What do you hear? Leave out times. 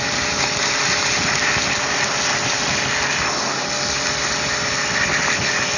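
Dyson DC04 upright vacuum cleaner running steadily, sucking loose dirt and grit off a rug through its crevice tool.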